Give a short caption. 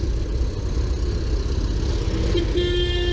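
Motorcycle riding in town traffic, its engine and the passing air making a steady low rumble.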